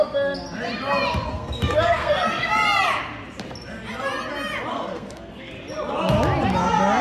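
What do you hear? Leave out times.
Basketball bouncing on a gym floor during a children's game, with players and spectators calling out and the sound ringing in a large hall.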